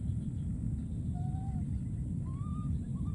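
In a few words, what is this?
monkey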